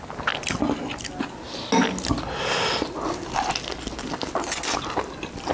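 Close-up eating sounds: chewing and biting into roast duck with wet mouth clicks and crackles, and a drawn-out slurp of thukpa noodles about two and a half seconds in.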